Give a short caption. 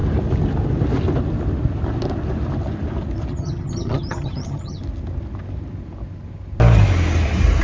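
Toyota Land Cruiser's 5.7-litre V8 working at crawling speed up a rocky trail, with tyres crunching over stones and wind on the microphone. The rumble slowly fades as the vehicle climbs away.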